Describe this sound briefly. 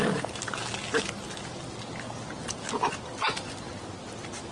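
Red fox giving about five short, sharp yips at uneven intervals, the first and last a little drawn out.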